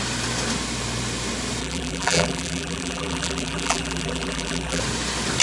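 Knife and fork clinking and scraping on a plate while cutting cooked pork, with two sharp clinks, one about two seconds in and one near the end, and a lighter tap between them. A faint sizzle of food frying in a pan on the stove runs underneath.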